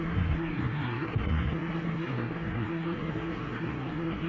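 Wind buffeting a phone microphone in low rumbling gusts, about a half and one and a half seconds in, over a steady hiss and a constant low hum.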